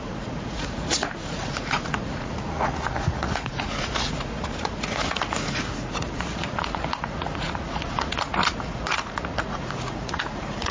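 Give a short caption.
Plastic liner of a bulk cream cheese block crinkling and crackling as it is cut open and the cheese worked out with a metal spatula, with scattered clicks and knocks of the cardboard carton being handled.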